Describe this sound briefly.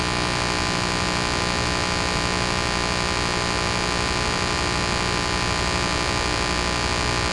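Steady electrical hum with hiss, unchanging throughout, with no other sound: the noise floor of an old silent film's audio track.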